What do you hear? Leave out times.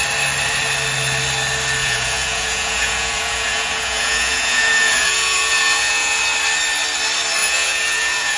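DeWalt Atomic 20V brushless 4-1/2-inch cordless circular saw running at full speed and cutting all the way through a 3/4-inch plywood sheet in one long continuous cut.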